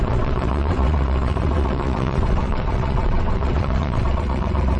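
Small outrigger fishing boat's engine running steadily at a constant speed, a low drone with a fast, even chatter over it.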